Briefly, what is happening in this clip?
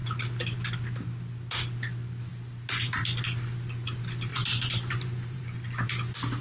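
Typing on a computer keyboard: a run of quick, quiet keystrokes with a few louder strokes among them, over a faint low hum.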